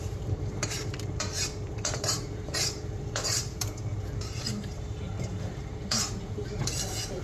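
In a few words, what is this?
spoon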